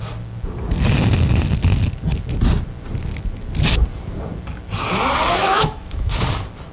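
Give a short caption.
Grid lines being drawn along a ruler across a stretched canvas.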